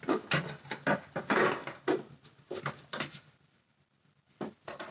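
Hard plastic parts of a Dyson Cinetic Big Ball vacuum cleaner being handled: a run of irregular knocks and rattles, the loudest about one and a half seconds in, then it goes quiet apart from a few light clicks near the end.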